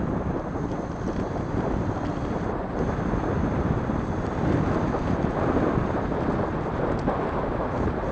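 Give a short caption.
Wind buffeting the scooter-mounted microphone over the rumble of the scooter's small wheels rolling on asphalt.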